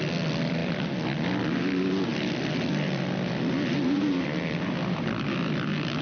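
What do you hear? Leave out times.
Several racing ATV engines revving on a motocross track, their overlapping pitches rising and falling over and over.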